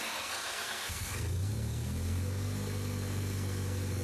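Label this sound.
car engine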